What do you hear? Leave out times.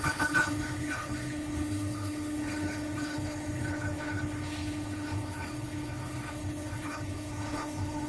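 CNC router spindle running at a steady high pitch while the bit carves a wooden cylinder turning on the rotary fourth axis, with rough cutting noise underneath.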